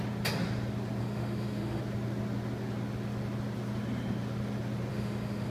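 Coffee vending machine running with a steady low hum as it makes a cup of coffee, with a single click about half a second in.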